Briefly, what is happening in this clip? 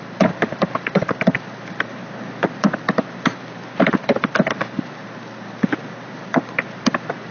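Computer keyboard typing: quick runs of keystrokes in bursts, with short pauses between, as text is entered field after field.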